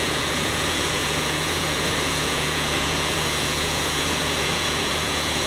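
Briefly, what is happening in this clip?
Heavy diesel engine of earthmoving machinery running steadily at an even pitch, with a dense mechanical noise over it and no sudden knocks or changes.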